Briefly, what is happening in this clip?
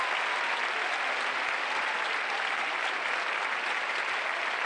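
Audience applauding, starting at once and holding steady.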